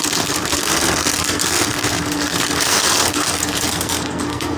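Plastic packaging crinkling and crackling as it is handled, with a louder burst of crumpling about three seconds in.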